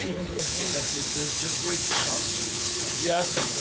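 Steady sizzling hiss of food frying in a ship's galley, starting suddenly about half a second in, over a faint steady hum, with a short spoken "yeah" near the end.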